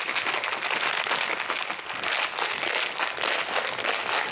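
Ice cubes rattling inside a cocktail shaker as it is shaken fast and hard, a continuous rapid clatter. This is the shaking step that chills the cocktail.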